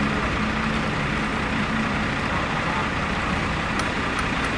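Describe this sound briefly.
Steady low hum of idling vehicle engines.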